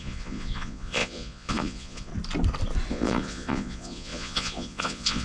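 Scattered light knocks and clicks, the loudest a little past halfway, with another sharp one about half a second in.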